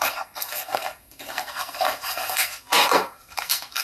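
Small cardboard Raspberry Pi 3 box being opened and its packaging handled: intermittent rustling and scraping of cardboard and packing, with a louder rustle about three seconds in.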